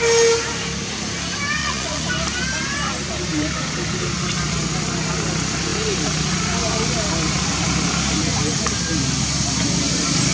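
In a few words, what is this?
vehicle engine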